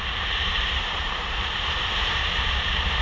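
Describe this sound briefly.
Airflow over the camera microphone on a paraglider in flight: a steady wind rush with low buffeting rumble and a hiss that swells and dips.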